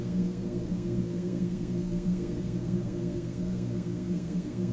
Room Tone Toilet
Room tone of a small toilet, with ventilation system and light on, very reverberant, rather creepy.
Creepy, Home, House, Indoors, Resonance, Roomtone, Toilet, Ventilation